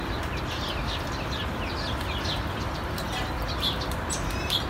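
Small birds chirping and twittering in quick short notes, several a second, over a steady outdoor hiss.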